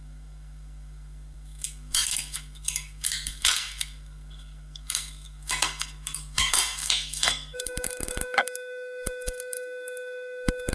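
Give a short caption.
Hands handling cylindrical lithium-ion battery cells and a film wrapper.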